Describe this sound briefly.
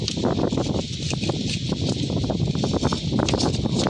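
Close rustling and scraping handling noise with many small clicks, as gloved hands work a MAP sensor and its plastic connector loose in an engine bay.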